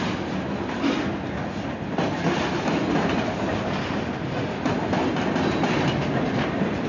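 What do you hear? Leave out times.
Freight train of covered hopper and tank cars rolling past: a steady rolling rumble of steel wheels with repeated clicks as they cross rail joints.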